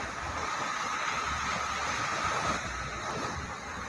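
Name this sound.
ocean waves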